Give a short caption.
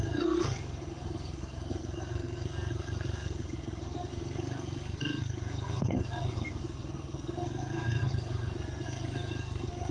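Dirt bike engine running at a steady speed while riding, with about six loud sudden knocks from bumps spread through the ride.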